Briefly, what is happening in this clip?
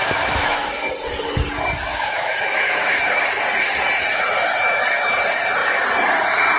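Hand-held hair dryer running with a steady airy whoosh and a thin whine.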